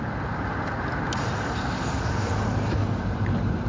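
Steady low rumble of road vehicles: engine and traffic noise with no sharp events.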